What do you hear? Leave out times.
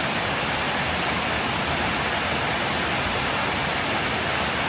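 Steady rain falling on a wet street, an even hiss that does not let up.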